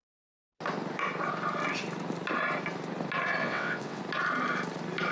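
Dry crushed instant ramen noodles and mix-ins rattling inside a glass bowl capped with a wooden cutting board as it is shaken to mix them. Starting about half a second in, there are five sharp knocks about a second apart, each followed by a short rattle.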